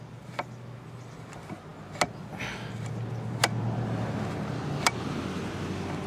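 Four sharp metallic clicks, about a second and a half apart, from a Yamaha 3 HP outboard's throttle linkage at the carburetor as the tiller throttle is turned back and forth. A low steady hum grows louder from about two and a half seconds in.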